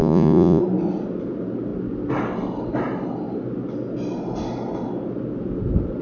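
A man's sung note gliding down and trailing off in the first second. Then steady background noise with a few short, soft breaths.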